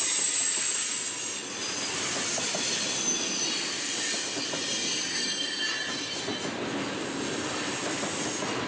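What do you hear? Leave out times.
Freight cars rolling past close by: a steady loud rumble of steel wheels on the rails, with clacking over the rail joints. High-pitched wheel squeal comes and goes several times.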